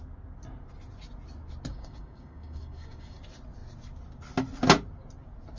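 A folding knife handled by a gloved hand, with faint ticks and then two sharp clacks about five seconds in, over a steady low hum.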